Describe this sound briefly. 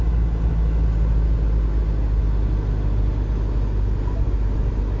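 Car engine and tyre noise heard from inside the cabin while driving: a steady low drone.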